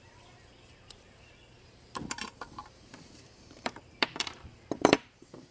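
A run of sharp metallic clinks and clatters, starting about two seconds in and loudest about four and a half seconds in, as pliers and small metal parts of a recoil starter are handled and set down.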